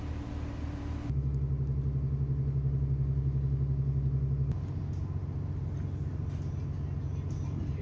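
Diesel engine of an Irish Rail 29000 class railcar heard from inside the carriage as the train pulls away: the low engine drone steps up louder about a second in, then settles to a slightly quieter steady drone about four and a half seconds in as the train gets moving.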